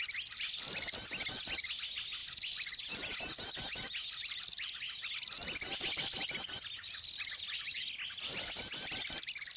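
Bird-lure recording of many small birds' calls layered into a dense, noisy chatter: rapid chirps and trills over a steady high whistle, with a burst of quick high trills repeating about every two seconds.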